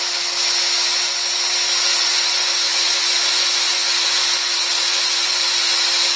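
Power drill running steadily under load as a combined drill-and-tap bit cuts an M6 hole into tough 3.5 mm steel, a constant hum with a high whine from the cutting.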